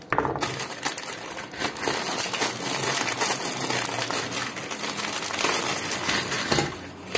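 Hands crumbling a dry, brick-shaped block of food over a metal tray: a continuous crunchy crumbling and scraping, scattered with small clicks.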